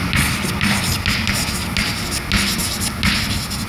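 Chalk writing on a blackboard: about seven sharp chalk taps at irregular intervals, with faint scratching between them.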